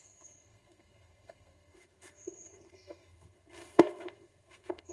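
Cardboard pieces handled and slotted together on a tabletop, with a sharp knock about four seconds in and a lighter click a second later. A few short, high, falling bird chirps sound in the background.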